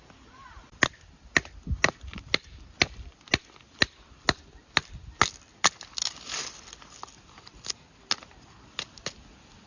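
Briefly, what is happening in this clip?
Batoning kindling.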